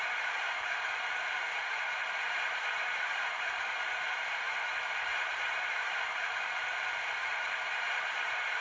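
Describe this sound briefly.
Recorded X2800 railcar diesel engine sound idling steadily, played by an ESU LokSound decoder through the small speaker of an HO-scale model. It is a dense, rattly hum with no deep bass.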